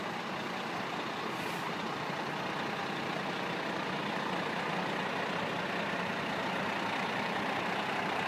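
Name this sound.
fire truck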